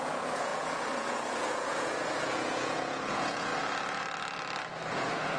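A pack of street stock race cars racing on a dirt oval, their engines blending into one steady, loud drone, with a brief dip about five seconds in.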